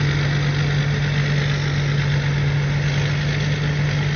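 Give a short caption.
Rice combine harvester running steadily: a deep, even engine hum with a thin high whine over it that creeps slightly higher.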